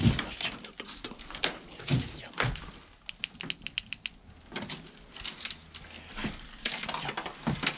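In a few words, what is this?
knocks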